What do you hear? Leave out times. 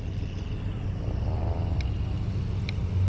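Steady low rumble of a car, with a few faint clicks and distant voices over it.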